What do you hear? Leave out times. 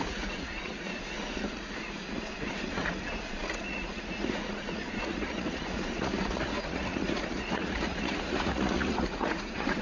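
Riding noise from a mountain bike on a trail: wind on the microphone, with tyre rumble and many small clicks and rattles.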